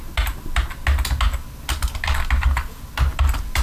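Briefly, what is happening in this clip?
Typing on a computer keyboard: quick, irregular keystrokes with a few harder taps, as a method name and its braces are keyed into a code editor.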